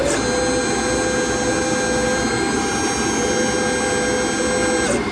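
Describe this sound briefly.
PocketNC V2 desktop 5-axis CNC mill running with a steady motor whine as its axes move the spindle clear of the part after cutting.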